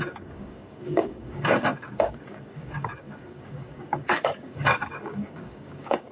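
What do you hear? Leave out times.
Scissors snipping and scraping at the edge of a cardboard box to cut it open: irregular sharp snips and clicks with short papery scratches, several of them loud.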